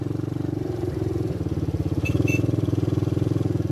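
250cc Lida ATV engine running steadily under way, with a fast even firing pulse; it pulls a little harder about two seconds in. Two very short high chirps sound just after that.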